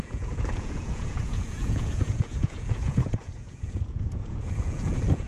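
Wind rushing over the camera microphone while a mountain bike descends a dirt trail at speed. The tyres rumble over the ground, with scattered knocks and rattles from the bike going over bumps.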